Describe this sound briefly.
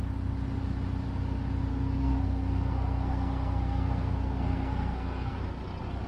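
Car engine idling steadily, heard from inside the car.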